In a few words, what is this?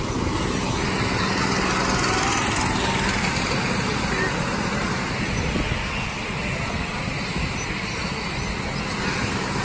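go-kart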